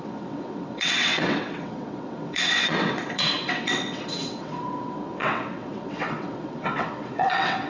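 Steel tools and parts clanking and clinking as they are handled and set down, about a dozen sharp metal knocks, some with a brief ring after them.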